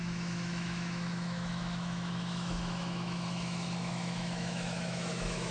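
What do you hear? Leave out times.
Blériot XI replica's propeller engine running steadily as the monoplane flies low toward and over the microphone.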